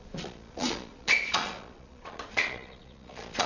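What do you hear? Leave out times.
Footsteps on a bare floor and a person working at a wooden door: a string of knocks and rattles.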